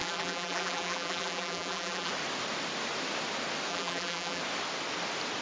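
Steady, even hiss with no distinct events, and a couple of faint ticks near the end.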